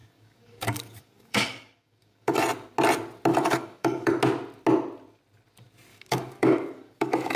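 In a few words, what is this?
frost scraping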